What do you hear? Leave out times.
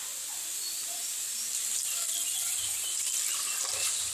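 A metal spatula scraping and knocking against a large metal pan as chicken curry is stirred, over the sizzle of the frying curry.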